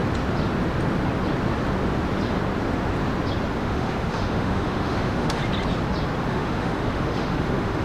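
Outdoor background ambience: a steady rushing noise with scattered faint high chirps of small birds, and a single sharp click about five and a half seconds in.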